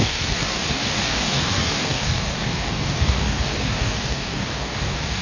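Hurricane wind and driving rain: a steady hiss of heavy rain with gusts of wind rumbling on the microphone.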